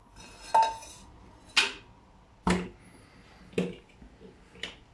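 Five sharp clicks and knocks, about one a second, of a small hard object being handled and set down on a kitchen windowsill, after a brief rustle near the start.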